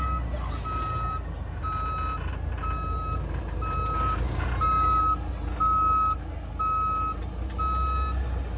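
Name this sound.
reversing alarm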